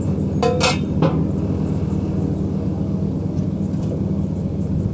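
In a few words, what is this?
loading ramp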